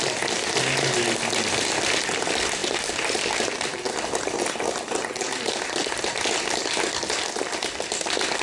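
Audience applauding, many hands clapping densely together, easing slightly toward the end.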